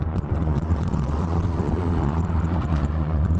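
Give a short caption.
A bicycle being ridden on pavement: steady low wind rush on the microphone with tyre rumble, and many small knocks and rattles as the bike goes over cracks and bumps.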